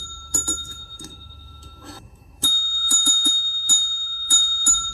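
A single bright bell rung in quick repeated strikes, always at the same pitch. A few strikes come first; then, from about halfway, a longer run of strikes follows, the ringing hanging on after the last one.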